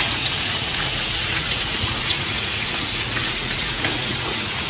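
Meat sizzling on a tabletop barbecue grill: a steady hiss with small, scattered crackles.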